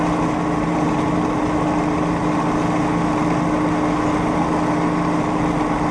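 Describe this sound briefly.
Small engine of a homemade rail speeder running at a steady speed as the cart rolls along the track, a constant even hum with no change in pitch.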